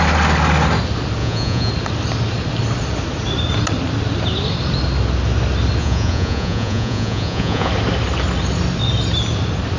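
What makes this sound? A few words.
stream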